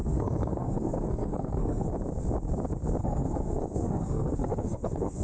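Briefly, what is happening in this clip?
Strong storm wind buffeting a phone microphone, a loud, steady, rumbling roar with constant gusty fluctuation.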